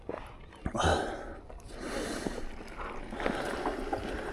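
Mountain bike rolling down a dirt trail: a rushing noise of tyres over dirt and rock, with scattered clicks and knocks and a louder surge about a second in.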